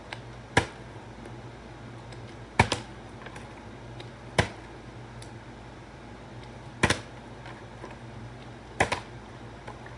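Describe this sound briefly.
Partly filled plastic water bottle flipped over and over, knocking down onto a hard floor.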